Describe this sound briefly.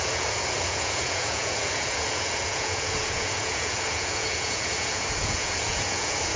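Twin-engine jet airliner on final approach, its engines a steady rushing hiss.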